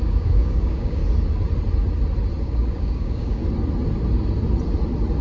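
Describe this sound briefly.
Steady low rumble of a car driving, heard from inside the cabin.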